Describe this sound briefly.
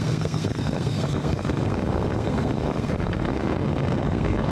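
Carboncore hexacopter's electric motors and propellers whining steadily, heard from a camera mounted on its frame. The pitch drifts up and down with the throttle.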